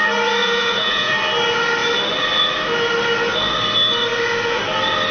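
German fire engine two-tone siren (Martinshorn) sounding on an emergency run, heard from inside a fire engine's cab. It switches between a high note and a low note about every three-quarters of a second.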